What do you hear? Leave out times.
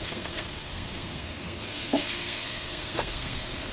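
Seasoned chicken drumsticks sizzling on the hot cast-iron grate of a charcoal kamado grill, a steady high hiss that starts as the meat goes down. Occasional light clicks and knocks.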